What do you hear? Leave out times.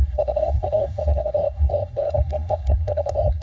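Morse code keyed on a CW paddle.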